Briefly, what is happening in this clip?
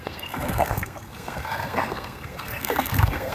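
Water lapping against a fishing boat's hull, with a few small clicks and low knocks scattered through it.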